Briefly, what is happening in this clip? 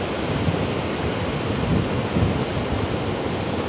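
Ocean surf breaking continuously over a rocky reef shore, a steady rushing wash with wind gusting on the microphone.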